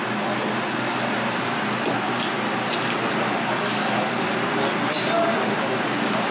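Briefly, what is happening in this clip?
Steady background noise of a small kitchen: a constant low hum with faint, indistinct voices and a few light clicks.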